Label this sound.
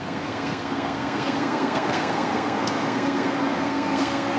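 fire engine siren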